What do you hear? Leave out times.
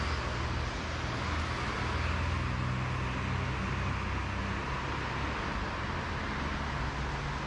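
Steady city road traffic.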